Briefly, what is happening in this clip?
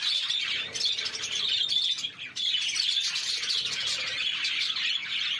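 A flock of budgerigars chattering, a dense, continuous high twittering and chirping.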